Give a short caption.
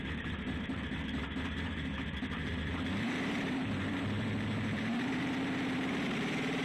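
Lifted 1969–72 Chevrolet pickup's engine idling.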